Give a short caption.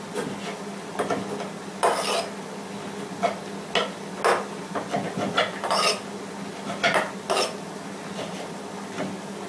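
A knife scraping strips of spätzle dough off a wooden board into a pot of boiling water.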